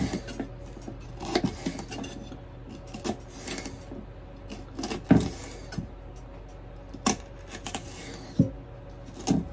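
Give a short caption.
Kitchen knife slicing a bell pepper into long strips on a wooden cutting board.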